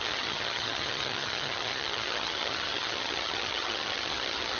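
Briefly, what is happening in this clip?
Shallow creek water rushing steadily over a rocky streambed.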